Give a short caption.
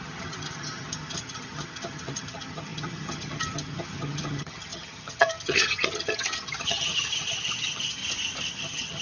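Kitchen work sounds: scattered knocks and clicks of utensils, and a wooden spoon stirring liquid in a clay pot.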